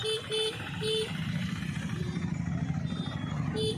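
A vehicle horn sounds three short beeps, then three more near the end, over the running of motorcycle and scooter engines in busy street traffic.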